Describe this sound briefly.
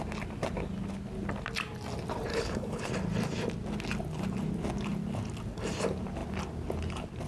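Close-miked eating: crunching, biting and chewing of raw vegetables such as long beans, with many short sharp crunches and mouth clicks.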